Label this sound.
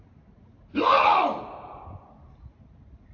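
man shouting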